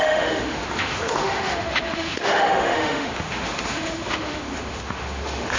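Tennis rally on a clay court: a string of sharp racquet strikes on the ball, the loudest about two seconds in. Several strikes are followed by a player's grunt that falls in pitch.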